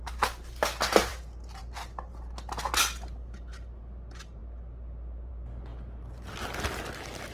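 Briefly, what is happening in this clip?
A thin plastic bag crinkling and rustling as items are unpacked from it, in two longer stretches.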